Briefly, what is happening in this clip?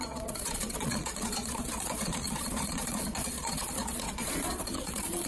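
Wire whisk beating a thick mayonnaise dressing in a bowl.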